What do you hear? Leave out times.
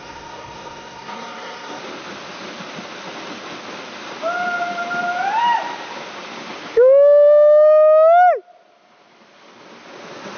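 Steady rush of a small waterfall spilling over rocks into a pool.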